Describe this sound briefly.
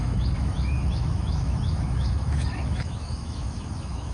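Birds chirping over and over against a steady low rumble.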